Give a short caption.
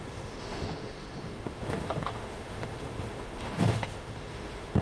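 Haversack being handled and set down on an animal hide: rustling.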